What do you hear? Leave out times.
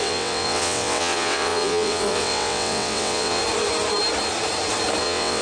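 Bissell PowerForce upright vacuum cleaner running steadily with a constant motor whine, with a few short crackling rattles of crushed food being sucked up through it.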